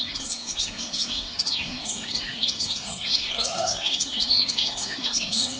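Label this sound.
songbird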